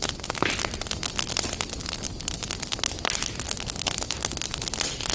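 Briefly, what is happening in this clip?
Logs burning in a fireplace, crackling: a steady scatter of small ticks and pops with a few louder snaps.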